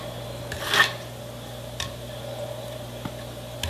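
Metal bench scraper drawn against the buttercream crumb coat of a cake on a turntable: a few short, soft scrapes and light ticks, the clearest about a second in and near the end, over a faint steady hum.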